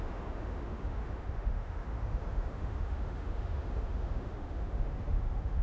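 Small surf waves washing up over a shell-strewn shore, a steady rushing wash, with wind buffeting the microphone as a fluttering low rumble.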